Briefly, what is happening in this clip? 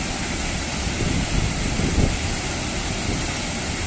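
Athirappalli Falls rushing: a heavy, steady roar of falling water crashing into the pool below.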